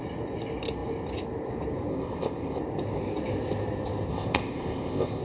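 Outdoor background ambience: a steady low hiss with a few faint scattered clicks, the sharpest about four seconds in.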